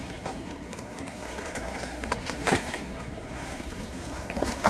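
Steady low outdoor rumble with a few short sharp knocks or clicks. The two loudest come just past the middle and near the end.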